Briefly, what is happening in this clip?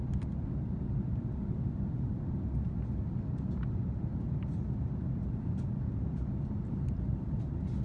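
Steady low cabin noise of an Airbus A330-300 airliner in flight, the rushing of airflow and its Rolls-Royce Trent 700 engines, with a few faint clicks and rustles now and then.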